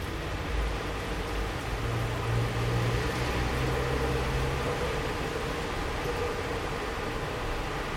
while windows are open, Maribor, Slovenia - piš vetra